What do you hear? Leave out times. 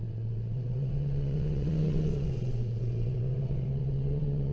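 Mercedes-Benz SLK 55 AMG's V8 engine pulling away through the gears.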